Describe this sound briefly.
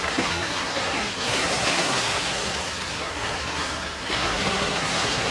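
Ocean waves and surf washing, a steady rushing noise that swells and eases.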